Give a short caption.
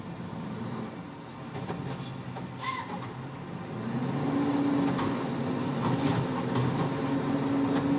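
Front-loader garbage truck's diesel engine revving up and dropping back several times as it creeps along and stops, with air brake hisses and two brief high squeals.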